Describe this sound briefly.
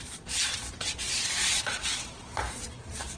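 Spatula stirring and scraping a thick brownie mixture of melted butter, sugar, flour and cocoa in a bowl: irregular scraping strokes with a few sharp clicks.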